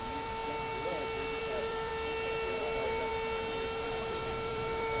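Modified trim router running at high speed as it cuts into a wooden sign, a steady unbroken whine. Faint chatter of people around the table underneath.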